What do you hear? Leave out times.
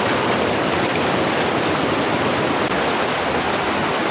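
Steady, even rush of flowing water.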